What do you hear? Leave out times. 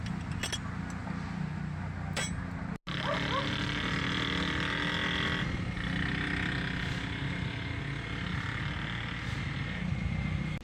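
Steady low mechanical rumble.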